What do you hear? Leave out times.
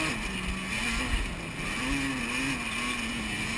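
Yamaha Banshee quad's two-stroke twin engine running under hard riding, its pitch rising and falling again and again as the throttle is worked.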